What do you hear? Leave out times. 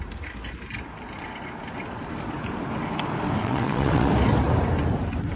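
Road traffic heard from a moving bicycle.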